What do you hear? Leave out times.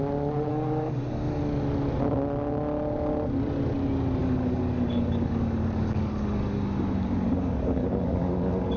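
Kawasaki Ninja 650's parallel-twin engine pulling on the move, heard from the rider's seat: the revs rise and fall several times.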